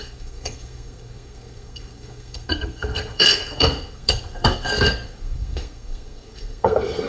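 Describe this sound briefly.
Nonstick skillet and nylon fork knocking and clinking as a French omelette is folded and the pan handle is tapped to roll it over: scattered sharp taps, some in quick runs.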